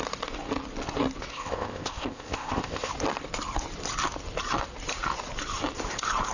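Dry freezer frost crunching as it is chewed, close to a clip-on microphone: a rapid, irregular run of crisp crackles.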